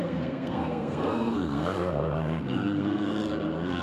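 Several motocross bike engines revving, their pitch rising and falling as the riders work the throttle over the jumps, with more than one engine heard at once. Near the end one engine holds a steadier pitch.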